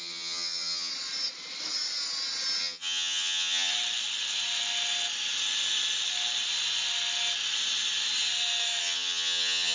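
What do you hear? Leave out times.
Electric angle grinder grinding a steel knife blade made from bearing steel.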